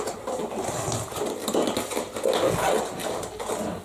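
Handling noise as a bicycle tire's bead is worked over the rim by hand without tools: rubber scuffing and rubbing against the rim, with clothing rustling close to the microphone. Two louder sounds come about one and a half and two and a half seconds in.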